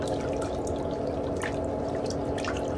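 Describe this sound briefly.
Pedicure water trickling and dripping steadily over a low, even hum, with faint scattered clicks from a metal nail tool cleaning under a big toenail.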